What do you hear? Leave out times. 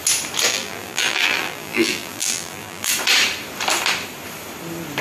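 Small wooden stacking blocks clicking and tapping against each other and the tabletop as they are pushed and pulled from a block tower: a string of sharp, irregular clicks.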